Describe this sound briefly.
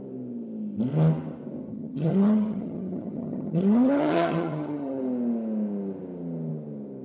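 BMW G81 M3 Touring's S58 twin-turbo straight-six, breathing through a DCE Parts non-resonated equal-length X-pipe midpipe with stock downpipes and muffler and the exhaust valves open, free-revving while parked. The revs fall away from an earlier blip.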